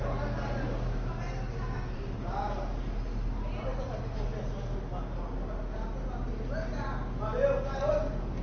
Cachoeira, BA, Brasil - Caminhada Pela Antonio Carlos Magalhães 2
Trabalho realizado para a disciplina de Sonorização I - Marina Mapurunga - UFRB - 2014
Anna Paiva
Bahia, Brazil, February 2014